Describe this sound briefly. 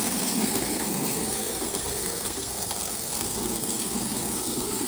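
Garden hose stream spraying onto a slotted plastic pool filter part and the concrete around it, a steady splashing rush of water.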